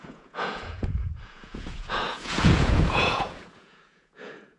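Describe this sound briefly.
A skier's skis sliding and scraping through snow.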